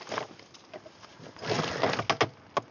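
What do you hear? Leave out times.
Sharp knocks and clatter of an electric dirt bike and the rider's boots against rock as the bike is worked slowly over a rocky trail.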